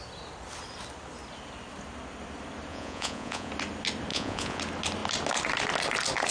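Audience applause outdoors. A few separate claps start about halfway through, then more hands join and it builds to full applause near the end. Faint bird chirps can be heard before it.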